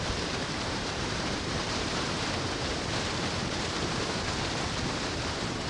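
Steady, even rush of falling water, a waterfall's unbroken hiss.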